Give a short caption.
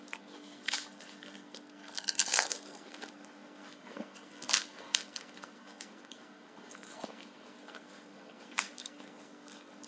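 Crisp, hollow fuchka (panipuri) shells cracking as fingers poke them open and teeth bite and crunch them.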